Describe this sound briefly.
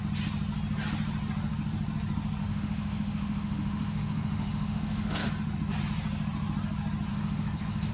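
Steady low motor hum, like an engine idling, with a few brief clicks and short high chirps over it.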